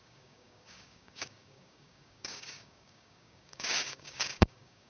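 A few brief rustling noises scattered through quiet room tone, and a single sharp click about four and a half seconds in.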